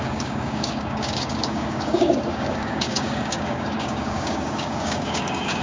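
Caged domestic pigeons cooing, with one clear coo about two seconds in, over steady background noise and a few light clicks.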